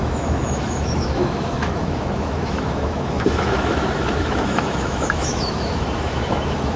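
Steady low rumble of background noise, with faint high bird chirps that fall in pitch about half a second in and again past the middle, and a few soft clicks.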